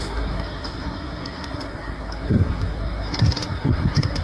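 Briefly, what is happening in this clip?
Steady low hum inside a Mazda CX-5's cabin.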